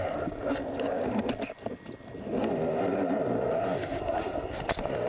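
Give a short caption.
Underwater ambience with a faint steady hiss.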